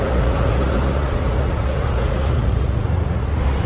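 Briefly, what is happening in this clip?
Riding a scooter through town traffic: the scooter's engine running and passing vehicles, under a steady low rumble of wind on the microphone.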